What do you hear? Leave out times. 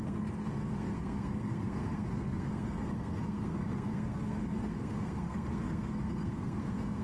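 Boeing 737-800 airliner cabin noise on final approach: a steady low rumble of the CFM56-7B engines and rushing air, with a faint high steady whine above it.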